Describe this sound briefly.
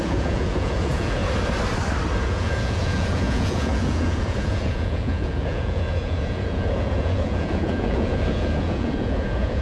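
Cars of a long freight train (boxcars, tank cars and autoracks) rolling past close by: a loud, steady rumble and clatter of steel wheels on the rails.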